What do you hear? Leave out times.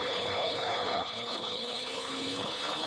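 Motorcycle engine running as the bike is ridden along a street, its pitch rising and falling with the throttle, with wind noise.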